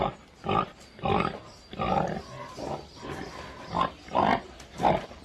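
Domestic pig grunting in a series of short grunts, about one every half second to second, with a brief pause partway through.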